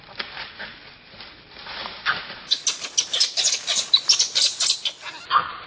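Dry leaf litter rustling and crackling as a mother macaque and her baby scuffle on the forest floor, with a dense run of sharp crackles about halfway through.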